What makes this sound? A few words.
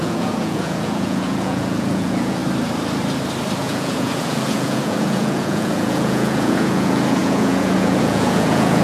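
motorbike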